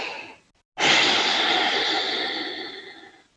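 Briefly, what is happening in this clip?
A woman's deep breath.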